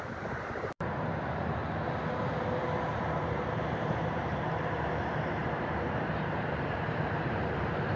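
A steady low rumble from an unseen vehicle, with faint steady tones above it, after a brief cut in the sound about a second in.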